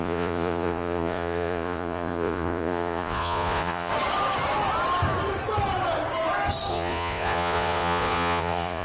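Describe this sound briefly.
Basketball being dribbled on a gym floor, repeated bounces, with players' and spectators' voices.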